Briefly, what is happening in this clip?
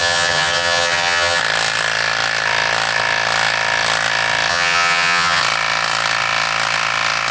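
Milwaukee M18 Fuel half-inch compact impact wrench on speed three, hammering steadily as it drives a 10-inch by half-inch lag screw into wood. The tool is working hard under heavy load.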